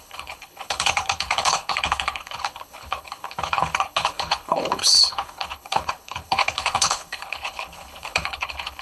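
Typing on a computer keyboard: quick bursts of keystrokes separated by short pauses.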